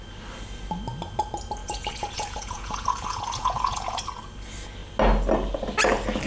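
Whisky poured from a bottle into a glass tumbler: quick glugging from the bottle neck, then a steadier pour into the glass. Past the middle come a sharp knock, the loudest sound, and a few softer knocks, as the bottle is stood on the table and its plastic stopper is pressed back in.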